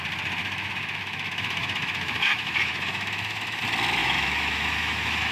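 Heavy diesel machinery engines running steadily, with two sharp clicks about two seconds in. A deeper engine note comes up about three and a half seconds in.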